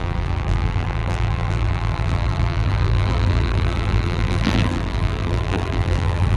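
Massey Ferguson 184-4 tractor engine running steadily as the loader tractor drives past close by. A brief knock sounds about four and a half seconds in.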